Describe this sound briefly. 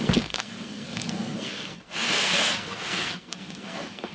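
Cardboard and foam packing rubbing and scraping as a heavy folded portable solar panel is worked out of its shipping box, in irregular scrapes with scattered knocks.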